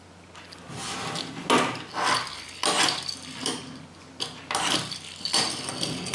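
Small plastic toy motorcycle handled and pushed across a wooden tabletop: a run of scraping rubs with several sharp plastic clacks, starting about a second in.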